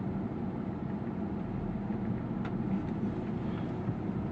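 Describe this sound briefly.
Vehicle engine running steadily with a low hum.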